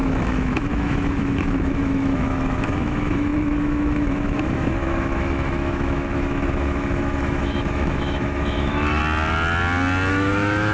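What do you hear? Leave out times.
Yamaha R1M's crossplane inline-four engine through an SC Project exhaust, running at speed with its note slowly sagging.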